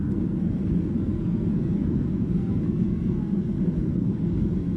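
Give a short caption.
Steady low rumble inside the cabin of a Boeing 737-800 in flight: its CFM56-7B jet engines and the airflow over the fuselage, with a faint steady tone above the rumble.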